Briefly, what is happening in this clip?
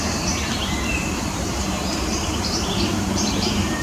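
Common nightingale singing.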